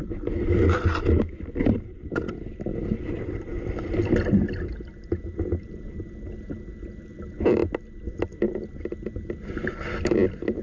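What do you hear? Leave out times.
River water splashing and sloshing irregularly close to the microphone, in uneven surges.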